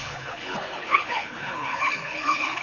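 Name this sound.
crack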